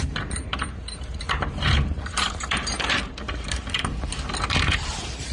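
Keys jangling and clicking in a doorknob lock and a deadbolt as an apartment door is unlocked, a run of irregular metallic clicks and rattles. A brief, loud voice sounds near the end.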